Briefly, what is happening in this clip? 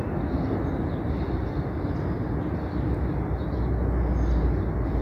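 Outdoor ambience.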